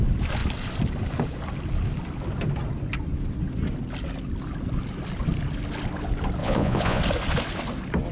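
Wind buffeting the microphone over water slapping a small boat's hull, with a few sharp knocks. About six and a half seconds in, a hooked mulloway (jewfish) thrashes and splashes at the surface as it is netted beside the boat.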